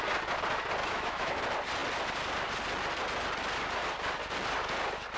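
A string of firecrackers (a traca) going off in a rapid, continuous crackle of bangs, starting with a loud crack.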